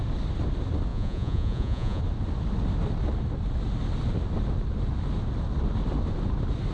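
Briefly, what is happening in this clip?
Steady wind buffeting the microphone: a loud, low, unbroken rush with no pauses.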